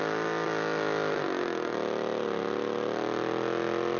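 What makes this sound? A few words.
tractor engine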